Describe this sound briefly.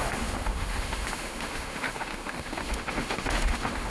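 Mountain bike rolling down a dirt singletrack: tyre noise on packed dirt with scattered rattling clicks from the bike over bumps, under a low rumble of wind on the microphone.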